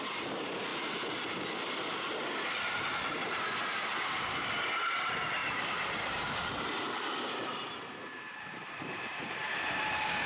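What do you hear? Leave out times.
A long freight train of container, tank and covered wagons rolling past close by, wheels clattering on the rails with wavering high-pitched wheel squeal.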